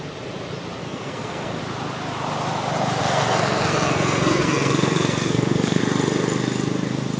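A motor vehicle's engine passing by, growing louder to a peak in the middle and then fading.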